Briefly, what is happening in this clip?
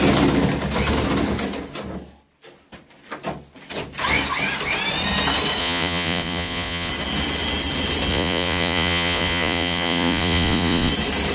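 Handheld electric paddle mixer churning thick cement mortar in a drum.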